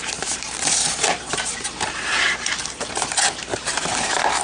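Hands handling a clear plastic blister tray and paper packaging: a series of light clicks and taps, with a brief rubbing scrape about halfway through.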